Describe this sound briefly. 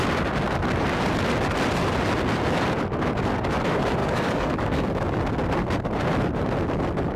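Wind buffeting the camera's microphone: a dense, deep rushing noise that swells and eases in gusts.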